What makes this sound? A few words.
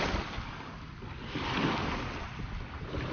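wind and water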